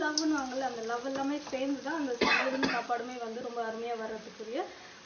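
Spices, curry leaves and dried chillies frying in oil in an aluminium kadai, stirred with a metal spatula: sizzling and scraping, with a clank of the spatula against the pan about two seconds in. A continuous wavering pitched sound runs beneath it.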